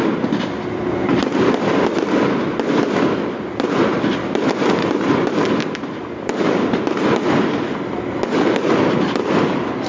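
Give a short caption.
Fireworks display going off in quick succession: many sharp bangs and crackles from bursting aerial shells and rising sparks, one after another without a break.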